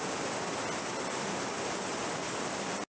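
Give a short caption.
Waterfall and cascading mountain stream.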